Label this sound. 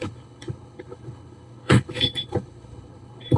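metal parts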